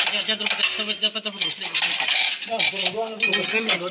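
Metal hand tools and chain links clinking and clattering against a truck gearbox as it is worked on by hand, a quick run of sharp metallic clinks over a voice in the background.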